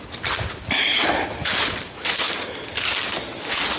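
Footsteps crunching through dry leaf litter on a forest floor, an uneven stride about two steps a second, with a brief louder sound about a second in.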